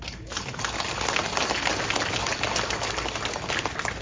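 Audience clapping, starting about a third of a second in and then holding steady.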